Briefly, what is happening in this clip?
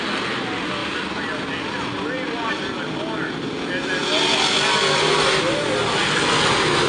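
A field of Sportsman stock cars racing in a pack around a short oval track, their engines running hard.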